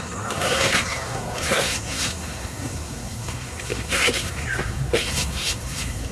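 Wet squelching and irregular smacks of a hand kneading a watery white paste inside a plastic cup. A single short falling bird chirp comes about four and a half seconds in.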